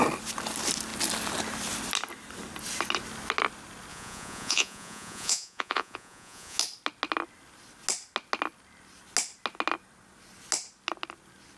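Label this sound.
hammer on stone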